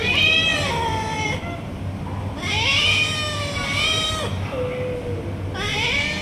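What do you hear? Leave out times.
Domestic cats meowing up at a person, begging for food.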